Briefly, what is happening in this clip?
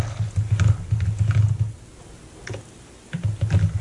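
A handheld stick blender runs in a crock pot of soap batter made from lard, coconut oil and lye.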